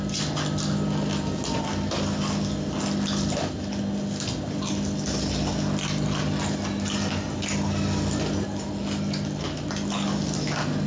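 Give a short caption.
Biting and chewing of potato samosas dipped in tamarind chutney, with scattered short crunches of the fried pastry, over a low steady hum.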